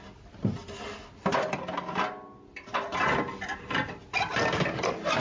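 Thin sheet-metal heat shield over the turbos of a BMW M6's twin-turbo V8 being worked loose and lifted out of the engine bay: irregular clanks, scrapes and rattles of metal against engine parts, with one sharp knock a little under one and a half seconds in.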